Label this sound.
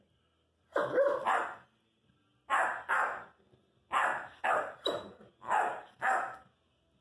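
dog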